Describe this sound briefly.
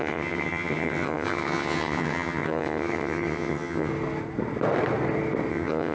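Fireworks and firecrackers going off.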